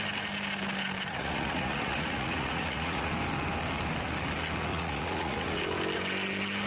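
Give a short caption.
BMW G310R's single-cylinder engine running under way.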